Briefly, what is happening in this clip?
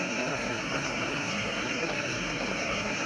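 Five-segment solid rocket booster of NASA's Space Launch System firing in a horizontal static test, about half a minute into its burn. Its exhaust makes a loud, steady noise spread across all pitches, holding an even level throughout.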